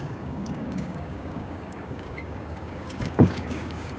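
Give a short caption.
Gamefisher outboard motor running with a steady low hum.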